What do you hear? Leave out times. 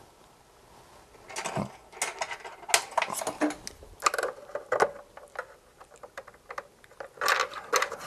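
Plastic cabinet of a portable transistor radio being handled on a workbench.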